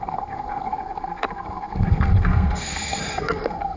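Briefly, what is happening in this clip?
Underwater sound of a diver breathing.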